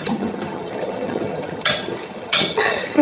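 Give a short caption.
A series of sharp clicks and light clinks.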